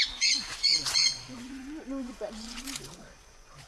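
Four loud, sharp bird squawks in quick succession in the first second and a half, followed by a person's voice calling or speaking in drawn-out, wavering tones.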